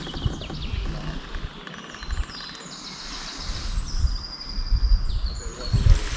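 Songbirds singing, a run of high whistled notes through the middle, over the quiet sound of canoe paddle strokes in calm water and occasional low rumbles.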